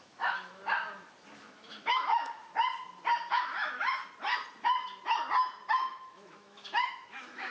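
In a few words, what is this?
dog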